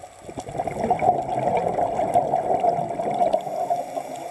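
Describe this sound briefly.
Underwater breathing of a diver.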